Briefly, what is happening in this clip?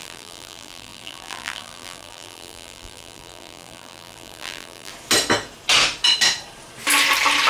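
Potato slices deep-frying in a wok of hot oil with a steady sizzle, and chopsticks and a wire strainer clicking against the wok as the slices are lifted out.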